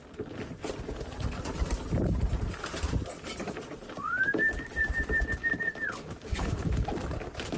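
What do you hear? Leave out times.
Homing pigeons cooing, with scattered short taps and flutters.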